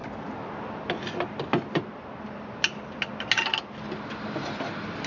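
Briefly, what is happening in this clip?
Food sizzling in a hot cast iron pan.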